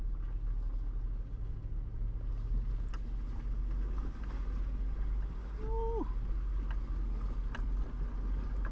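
Jeep Wrangler driving: a steady low rumble of engine and road noise, with a few light clicks and a short squeal about five and a half seconds in.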